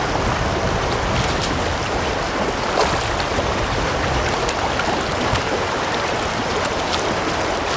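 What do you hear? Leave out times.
Steady rush of a shallow river running over gravel.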